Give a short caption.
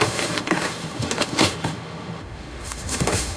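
Cardboard box being opened by hand.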